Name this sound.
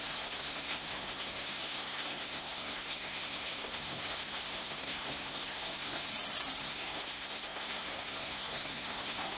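waterfall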